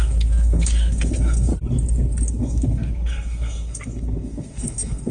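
Low rumble inside a car that dies away about three and a half seconds in, with huskies shuffling about on the back seat, their collar tags jangling among scattered clicks and rustles.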